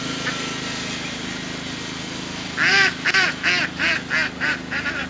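Ducks quacking in a quick run of about eight calls, starting about two and a half seconds in, over the steady drone of a riding lawn tractor's engine.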